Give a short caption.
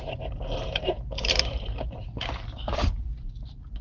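Close-miked eating sounds: people biting into and chewing fish sandwiches, with irregular crunches, wet mouth sounds and slurps through drink straws.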